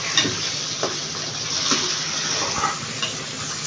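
Raw chicken pieces and browned onions sizzling in hot oil in a pressure cooker while being stirred, the stirring spoon scraping against the metal pot a few times.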